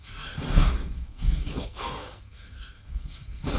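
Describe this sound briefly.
Heavy panting from a man doing bends and thrusts.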